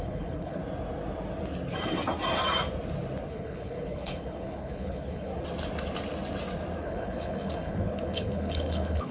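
Scissors snipping hydrangea stems a few times, with leaves and clothing rustling and scraping over a steady low background noise that stops near the end.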